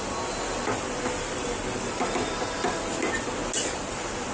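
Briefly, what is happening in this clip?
A spoon clicking and knocking against a cooking pan while minced mutton is stirred: about seven sharp clicks at uneven intervals, over a steady low hiss.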